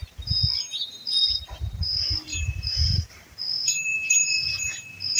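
Cricket chirping faintly at an even pace, about one short high chirp every 0.8 seconds. Low rumbling on the microphone comes and goes in the first three seconds, and a thin steady high tone joins about four seconds in.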